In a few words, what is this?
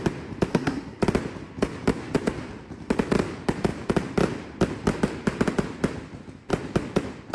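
fireworks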